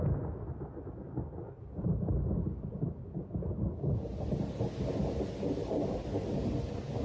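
Thunder rumbling in repeated rolling surges. About halfway through, the steady hiss of heavy rain comes in beneath it.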